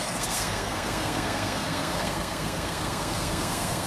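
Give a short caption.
Heavy diesel lorries (articulated tractor units with trailers) running and pulling away slowly, a steady engine rumble, with several short sharp air-brake hisses.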